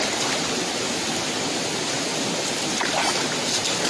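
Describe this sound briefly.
Shallow rocky stream running steadily over stones.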